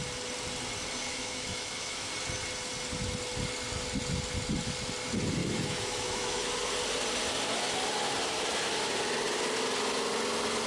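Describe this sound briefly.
Subaru Legacy 2.5i's EJ25 2.5-litre flat-four (boxer) engine idling, heard at the open engine bay.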